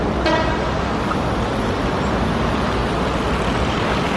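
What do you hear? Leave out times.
City street traffic: cars and trucks driving past with a continuous engine and tyre rumble that swells as each vehicle goes by.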